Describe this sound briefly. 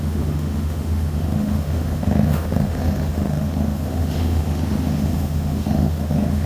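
Domestic tabby cat purring steadily, a continuous low rumbling hum, while lying relaxed.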